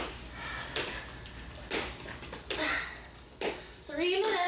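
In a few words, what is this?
footsteps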